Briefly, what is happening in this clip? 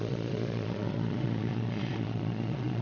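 Mr. Heater Big Maxx gas garage heater running with its newly replaced blower fan: a steady hum and rush of air with a little vibration through the mounting struts. It sounds back to normal, the earlier terrible motor noise gone.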